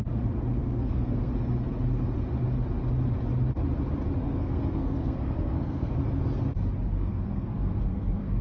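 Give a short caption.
Steady motor-vehicle rumble with a low, even hum.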